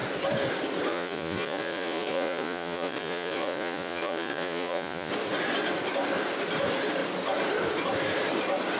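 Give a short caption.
Road bike climbing a steep gradient under hard effort: the rider's rhythmic heavy breathing over the running noise of the chain and tyres.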